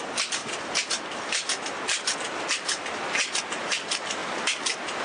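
Crosman 1322 multi-pump pneumatic pellet pistol being pumped: a quick run of sharp clicks from the pump arm's strokes, a few a second, over a steady hiss of wind noise.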